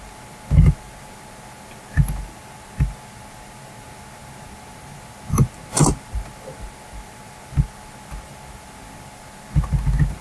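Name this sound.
computer mouse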